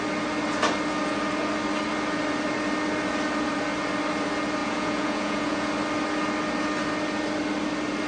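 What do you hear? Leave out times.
Steady electrical hum and fan whir of running shop machinery.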